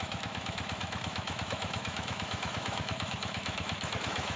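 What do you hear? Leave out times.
Two-wheel hand tractor's engine running steadily with a fast, even chugging as it works the flooded rice paddy.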